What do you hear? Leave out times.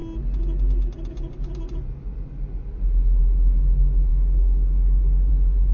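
Low road and engine rumble of a moving Hyundai car, heard from inside the cabin.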